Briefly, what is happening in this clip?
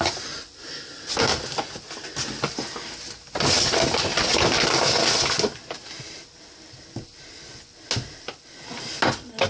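Containers and cups clattering and knocking while the volcano is reloaded.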